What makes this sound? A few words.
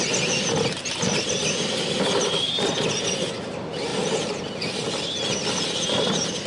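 RC truck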